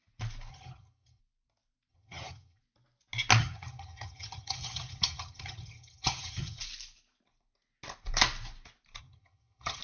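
Cardboard Panini Prizm Choice trading-card box being torn open by hand: a series of separate tearing and crackling bursts, densest from about three and a half to six and a half seconds in, with a sharp crack about three and a half seconds in.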